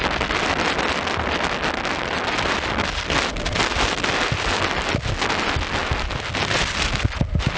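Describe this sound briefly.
Wind buffeting the microphone of a camera carried fast down a ski slope, a gusty low rumble, mixed with the hiss and scrape of edges sliding over packed snow.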